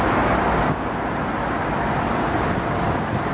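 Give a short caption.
Steady city road traffic noise: an even wash of distant cars and engines with no single vehicle standing out.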